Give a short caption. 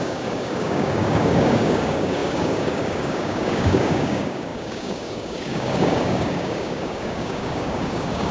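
Ocean surf ambience.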